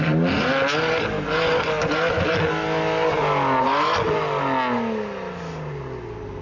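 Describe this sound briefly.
BMW twin-turbo straight-six revved repeatedly at a standstill, its exhaust note climbing and falling back in quick blips, about a dozen in all.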